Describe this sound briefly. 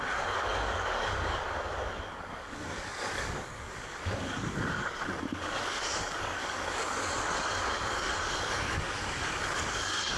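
Wind buffeting the microphone and skis scraping over groomed snow during a downhill run.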